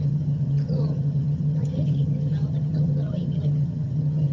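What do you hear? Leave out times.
A steady low hum runs throughout, with a girl's voice over it, quieter and not forming clear words.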